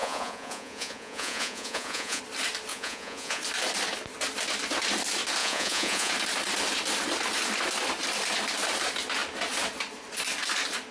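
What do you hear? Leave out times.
Sparse light taps of a small cardboard box being handled and opened.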